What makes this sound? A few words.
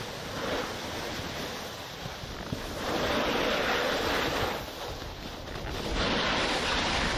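skiing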